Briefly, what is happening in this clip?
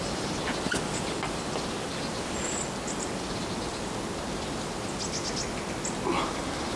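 Forest ambience: a steady soft hiss with faint, short high bird chirps now and then.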